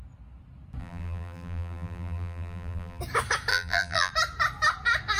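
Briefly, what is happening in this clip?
A low steady rumble.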